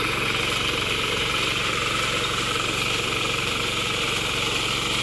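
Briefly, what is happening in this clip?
Small engine and cutter bar of a walk-behind self-propelled reaper running steadily while it cuts standing rice.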